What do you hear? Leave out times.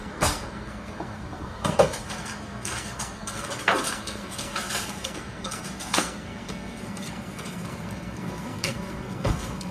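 Kitchen clatter: scattered clinks and knocks of dishes and utensils, with a few sharper knocks, over a steady low hum.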